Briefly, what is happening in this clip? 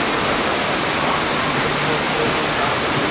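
Steady rushing of falling water from a waterfall.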